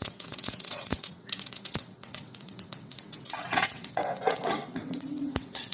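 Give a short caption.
Spice seeds sizzling and popping in hot oil in a metal frying pan.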